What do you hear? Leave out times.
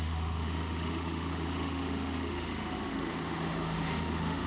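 Amazone Profihopper 4WDi ride-on mower-collector running steadily as it picks up leaves, a low engine hum with a faint higher whine, growing louder as it comes closer.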